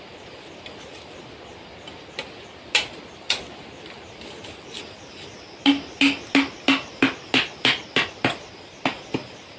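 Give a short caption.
Bamboo stakes being hammered into the ground.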